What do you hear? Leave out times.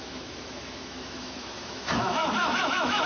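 Rakovica 65 tractor's diesel engine being cold-started in sub-zero temperatures after standing for a month.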